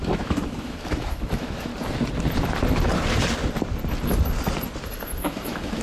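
Mountain bike clattering over a technical stretch of trail: irregular knocks and rattles from the tyres, chain and frame, louder and busier about two and a half seconds in.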